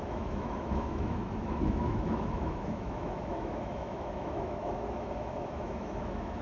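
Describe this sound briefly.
Kawasaki C151 electric multiple unit train heard from inside the passenger car while running: a steady rumble of wheels on rail and running gear.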